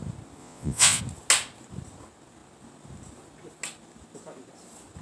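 Two sharp clacks about half a second apart, a little over half a second in, and a fainter one about four seconds later: sparring weapons striking each other. Under them, wind rumbles on the microphone.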